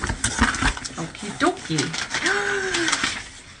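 Rustling, crinkling and light knocks of packaging as things are handled inside a cardboard shipping box, with a short low vocal sound about two and a half seconds in.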